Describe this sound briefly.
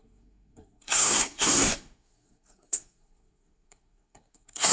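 An electric drill run in four pairs of short bursts on a steel knife blank.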